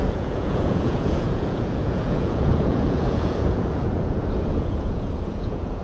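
Sea surf breaking on a rock breakwater, with wind buffeting the microphone.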